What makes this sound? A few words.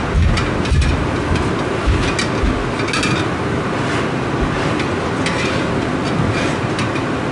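fan guard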